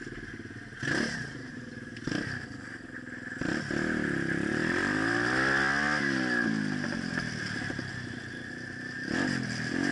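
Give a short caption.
Pit bike engine running under way, its pitch rising and falling several times as the rider opens and closes the throttle.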